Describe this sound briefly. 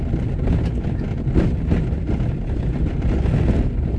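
Inside a vehicle driving on a dirt road: steady low engine and tyre rumble.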